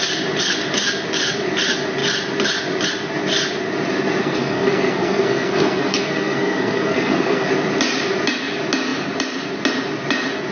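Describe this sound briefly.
Ball-peen hammer striking a red-hot square steel bar on an anvil, forging down the sides around a punched hole.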